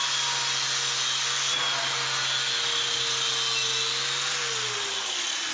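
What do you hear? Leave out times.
Angle grinder fitted with a wire cup brush scouring rust and scale off rebar.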